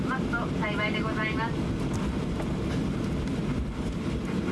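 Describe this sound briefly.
Steady low cabin drone of a Boeing 737-800 taxiing, its CFM56 engines running, heard from inside the cabin. A voice keeps talking over it throughout.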